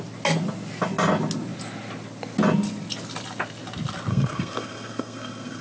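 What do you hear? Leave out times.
Hot water poured from a stainless-steel kettle into a mug, a faint trickling stream, with several sharp knocks and clinks as the kettle is handled.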